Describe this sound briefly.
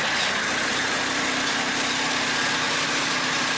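Kubota B2650 tractor's three-cylinder diesel idling steadily, freshly started from cold at freezing temperature with no block heater.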